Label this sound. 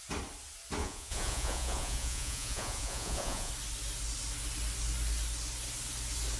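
hammer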